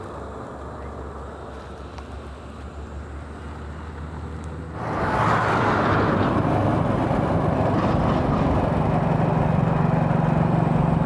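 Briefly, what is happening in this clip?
A road vehicle's engine running while travelling along a road, with wind and road noise over it.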